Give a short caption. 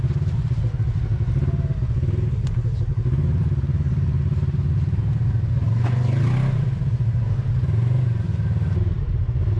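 Side-by-side UTV engine running under changing throttle while driving over rough ground, with a few knocks and clatter from the machine over the terrain.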